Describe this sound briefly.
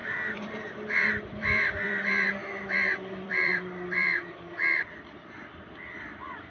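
Crows cawing in bouts of several short calls in quick succession, with pauses between bouts.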